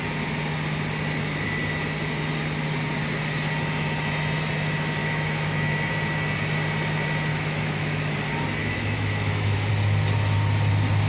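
A tractor engine runs steadily under load while pulling a sugar beet harvester, heard from inside the cab as a deep, even hum with a faint high whine above it. The hum grows a little stronger from about eight and a half seconds in.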